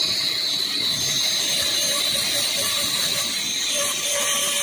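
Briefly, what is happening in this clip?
High-speed dental handpiece with a bur running and cutting down the cusps of a model molar in an occlusal reduction: a steady high whine with hiss.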